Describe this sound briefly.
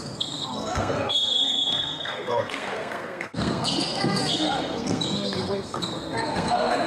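A basketball game in a large gym, with voices shouting across the court and a basketball bouncing on the hardwood floor.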